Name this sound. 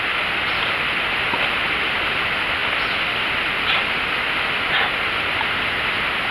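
spatula and pot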